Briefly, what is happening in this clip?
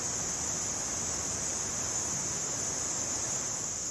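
Steady, unbroken high-pitched buzzing of a tropical insect chorus over a constant rush of flowing river water.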